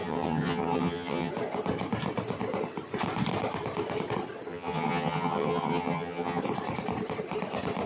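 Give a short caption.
Pen tip scratching and rubbing on a small paper squishy, in quick scratchy runs that come and go, over a faint steady hum.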